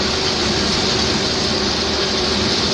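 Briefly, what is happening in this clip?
Steady engine drone and road noise heard from inside a vehicle cruising along a highway, with a low hum that holds one pitch.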